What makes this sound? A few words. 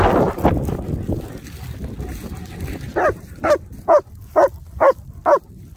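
dog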